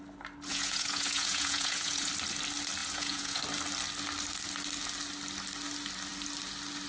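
Sliced onions dropped into hot ghee in a clay pot, sizzling loudly. The sizzle starts suddenly about half a second in and slowly dies down.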